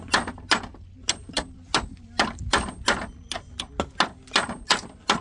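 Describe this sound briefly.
Hammer driving nails into the pine slats of a wooden pallet.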